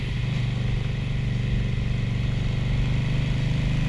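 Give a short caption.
Motorcycle engine running at a steady cruising speed.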